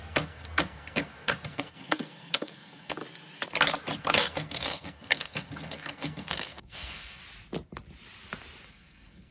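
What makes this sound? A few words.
slime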